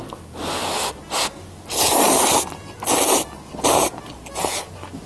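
A man slurping sauce-coated yakisoba noodles: a series of about six sucking slurps, the longest and loudest about one and a half seconds in.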